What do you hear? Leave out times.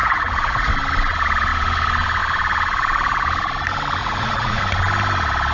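Police siren sounding continuously with a fast warble, over the steady low running of a motorcycle engine.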